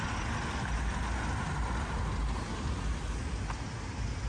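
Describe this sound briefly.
City street traffic: cars passing with a steady low rumble, and a few faint ticks.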